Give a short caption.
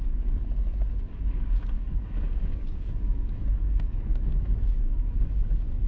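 Toyota 4Runner driving along a gravel road: a steady low rumble of engine and tyres, with scattered faint ticks.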